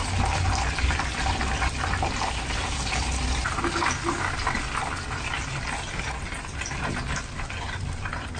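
Corn dogs deep-frying in a pan of hot oil: faint, steady sizzling with dense, fine crackling.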